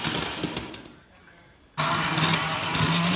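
Model train running on its track: a small electric motor's steady hum with wheel rattle. The sound fades almost to silence in the first second or two, then cuts back in abruptly about halfway through.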